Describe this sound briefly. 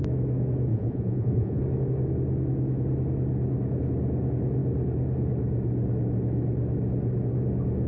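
A 4x4's engine running as it drives over desert sand, with a low rumbling noise of wind and tyres.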